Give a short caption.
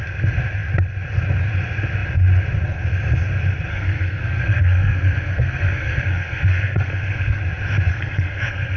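Steering-wheel snow sled sliding and bumping through snow.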